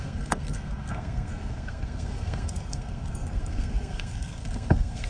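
Low wind rumble on the microphone and water lapping at a kayak's hull. A few light knocks come through, one about half a second in and two near the end.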